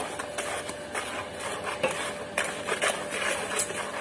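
A spatula stirring and scraping a thick masala paste around a kadhai, with scraping strokes about twice a second, mixing freshly added spice powders into the paste.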